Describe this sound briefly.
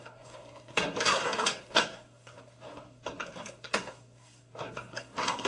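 Hand work on a snowblower's plastic muffler cover.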